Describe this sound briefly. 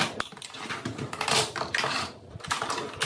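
Hands taking apart the plastic chassis of a Roborock robot vacuum: irregular plastic clicks, taps and rattles as parts are unscrewed, pried and lifted, with a faint steady hum underneath.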